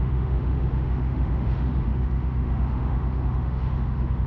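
International Harvester 1600 truck's engine running steadily as the truck drives slowly through a turn.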